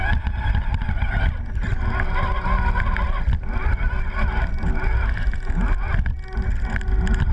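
Electric RC crawler truck driving through snow: a steady motor-and-gear whine over a heavy, uneven rumble, with many short knocks as the truck and its on-board camera jolt over the snow.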